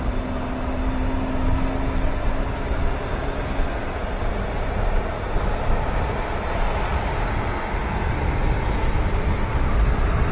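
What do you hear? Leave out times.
Airbus A380-861's four Engine Alliance GP7200 turbofans at taxi power as the jet rolls slowly past.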